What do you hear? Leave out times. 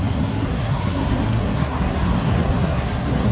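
Steady road traffic noise from cars and motorcycles on a busy multi-lane road.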